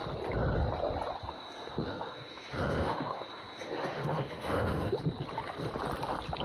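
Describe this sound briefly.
Water sloshing and splashing as someone wades through shallow water.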